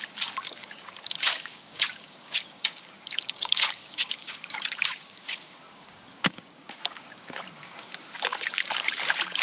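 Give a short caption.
Water sloshing and splashing in a plastic gold pan as a sluice mat is rinsed and scrubbed out in a tub of muddy water, in many short, irregular splashes.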